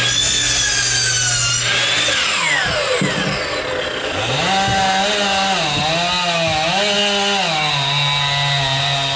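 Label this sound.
miter saw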